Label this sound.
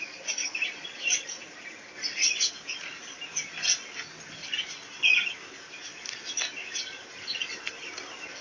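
cockatiel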